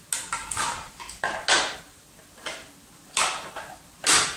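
Handling noise from a rotary dial being fitted into an old General Electric telephone's housing: about seven sharp clicks and knocks at uneven intervals with short scrapes between. The loudest knocks come about one and a half seconds in and near the end.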